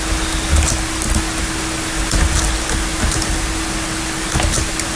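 A handful of separate keystrokes on a computer keyboard, irregularly spaced, as code is typed. A faint steady hum runs underneath.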